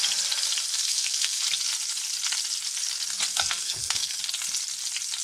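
Hot oil sizzling and crackling steadily in a cast iron skillet after the trout has been fried, with a metal spatula scraping through the pan and a couple of knocks about three and a half to four seconds in.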